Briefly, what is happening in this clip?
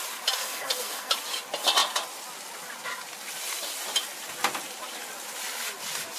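Stir-frying in a wok over a high gas flame: a metal spatula scraping and knocking against the wok in irregular strokes over a steady frying hiss.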